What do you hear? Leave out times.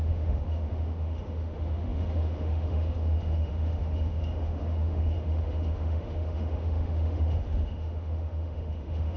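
Scania N230UD double-decker bus's five-cylinder diesel engine droning steadily at cruising speed, heard from the upper deck over road noise, with light ticking rattles that come and go.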